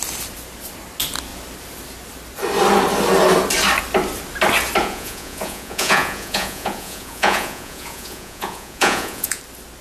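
Metal tongs clicking and scraping against a frying pan as chicken pieces are turned, over a low sizzle of the chicken frying. The handling starts about two and a half seconds in and goes on in irregular clacks and scrapes.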